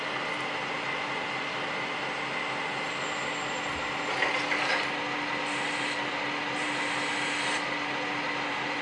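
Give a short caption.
Hydraulic pump of a 1/14-scale RC hydraulic excavator running with a steady whine. Its tone shifts several times as the arm, bucket and tracks are worked.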